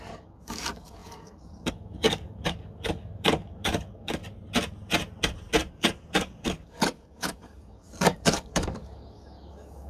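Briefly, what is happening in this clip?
Kitchen knife chopping fresh wild garlic (ramsons) leaves on a cutting board. A few uneven cuts come first.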